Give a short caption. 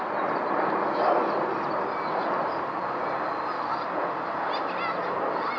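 Airbus A320-214's CFM56 jet engines heard from the ground as a steady, broad rumble while the airliner passes overhead on approach.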